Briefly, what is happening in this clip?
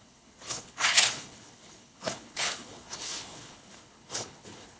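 Thick, fluffy-textured slime squeezed and pulled apart by hand, making short crackling, squishing bursts in about four clusters.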